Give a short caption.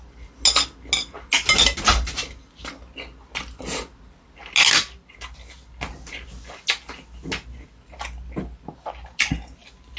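Eating sounds: a man chewing mouthfuls of food while metal chopsticks and a spoon click and scrape against porcelain bowls, in scattered short clinks.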